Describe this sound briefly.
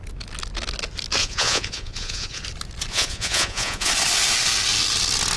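Parchment paper rustling and crinkling as a slab of honey-almond nougat (torrone) is lifted from its pan by the paper.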